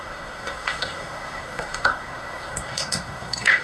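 Liquid pouring from a carton into a plastic measuring jug: scattered small clicks and splashes, with the sharpest click near the end.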